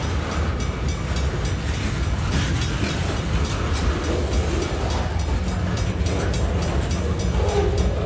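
Freight cars of a Union Pacific manifest train rolling slowly past: a steady low rumble of steel wheels on rail with repeated clicks over the joints.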